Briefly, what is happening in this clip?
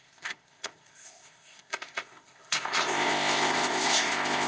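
Film projector: a few clicks.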